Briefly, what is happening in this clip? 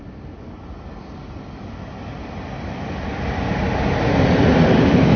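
PKP Cargo ET22 electric locomotive running light.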